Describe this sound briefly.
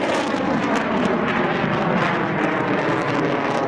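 Jet noise from an RAF Eurofighter Typhoon's two EJ200 turbofans as it flies a display. The sound is loud and continuous.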